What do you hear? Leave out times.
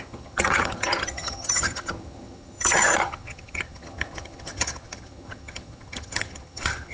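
Metal clicks and clinks as steel puck locks are opened one after another with a comb pick, handled and set down among the other locks. Scattered small clicks run throughout, with a few louder clinks.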